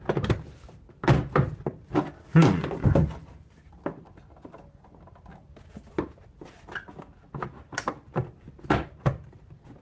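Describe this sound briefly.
Hard plastic clicks, knocks and scrapes of a smart sprinkler controller's housing being handled, taken off and pressed back onto its wall bracket. The knocks come at irregular intervals, several of them sharp and loud.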